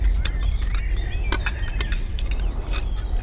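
Irregular light clicks and taps of a knife against a small ceramic bowl as raw beetroot spirals are cut, over faint birdsong and a low rumble of wind.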